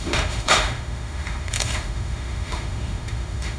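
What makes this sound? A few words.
clicks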